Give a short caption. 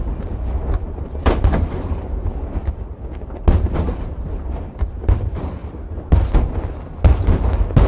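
Fireworks shells bursting: 7-gō (No. 7) underwater fireworks breaking on the river together with aerial shells overhead.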